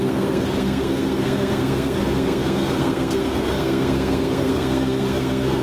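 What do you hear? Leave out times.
Cabin of a DHC-8 Q400 turboprop taxiing: its Pratt & Whitney PW150A engines and six-bladed propellers give a steady drone made of several low, steady tones.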